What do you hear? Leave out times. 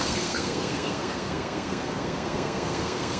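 Storm wind blasting the microphone over heavy seas breaking, a loud, dense roar.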